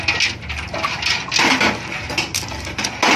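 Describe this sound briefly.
Small river clams clicking and clinking against one another in a plastic basket as they are handled: an irregular string of sharp shell clicks over a faint steady hiss.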